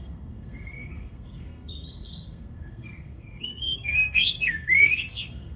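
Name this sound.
magpie-robin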